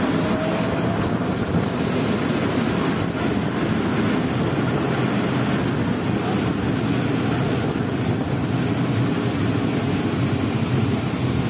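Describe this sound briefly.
TLK passenger train running along the track with a steady rolling rumble.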